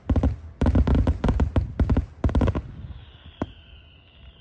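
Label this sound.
fireworks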